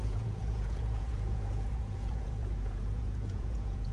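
Small excursion boat's motor running steadily under way, a constant low drone with a faint steady higher tone above it.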